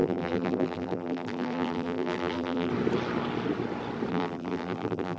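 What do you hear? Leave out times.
Wind buffeting the microphone in gusts, with a steady engine drone underneath.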